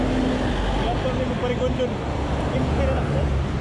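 Wind buffeting a handlebar-mounted GoPro's microphone while riding a bicycle on a road, mixed with the steady noise of road traffic.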